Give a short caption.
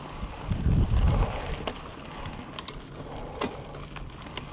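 Yeti SB5 mountain bike rolling along a dirt trail: tyre rumble and drivetrain rattle.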